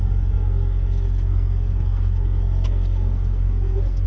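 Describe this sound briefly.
Semi truck's diesel engine running as the truck rolls slowly, heard from inside the cab: a steady low drone with an even hum above it.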